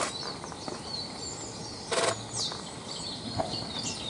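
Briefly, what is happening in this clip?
Small woodland birds chirping and twittering in the background.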